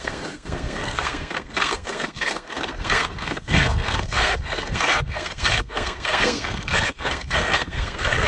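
Hand ice saw cutting through lake ice in repeated rasping strokes, about two a second. A low rumble joins from about four seconds in.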